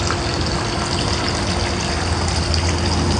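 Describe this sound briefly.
Steady outdoor background noise: an even hiss with a faint steady hum.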